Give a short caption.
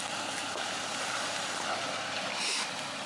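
Toyota Tacoma pickup crawling slowly through a deep rut on a dirt trail, its engine running low and steady under a hiss.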